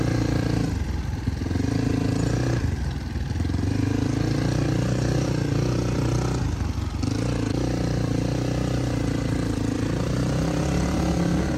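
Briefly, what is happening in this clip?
Motorcycle engine running under way on a rough road, its note dropping away briefly several times as the throttle is eased and picking up again.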